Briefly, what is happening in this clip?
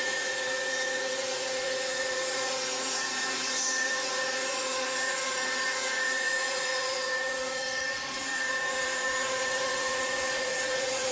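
Spindle of a Fulltek PA-3713 CNC machining center running at speed and routing solid wood: a steady whine of several held tones over the rushing noise of the cut.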